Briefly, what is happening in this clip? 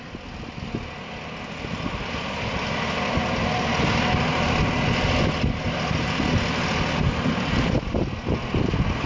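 Mahindra 6075 MFWD tractor's diesel engine running as the tractor drives.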